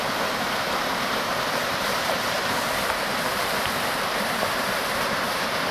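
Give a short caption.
Small mountain stream rushing and splashing over rocks in a steady wash of water noise.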